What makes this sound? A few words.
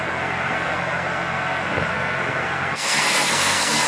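pressure washer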